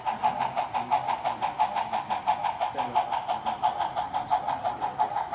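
Steady rhythmic steam chuffing, about four to five beats a second, from a sound-equipped model Southern Pacific steam locomotive's small onboard speaker as the train runs along the layout.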